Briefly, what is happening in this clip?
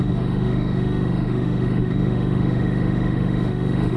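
Cruiser motorcycle engine running at a steady cruising speed on the road.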